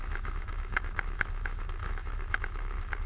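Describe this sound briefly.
Small aerobatic plane's piston engine running steadily as it taxis on the ground, with a strong low rumble and scattered light ticks.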